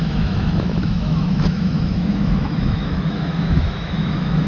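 Portable canister-gas camping stove burning, a steady rushing noise of the lit burner.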